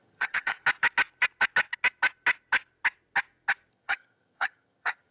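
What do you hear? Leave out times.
Touch Point three-reed cutter diaphragm turkey mouth call (heavy top reed, two thin reeds below) run aggressively.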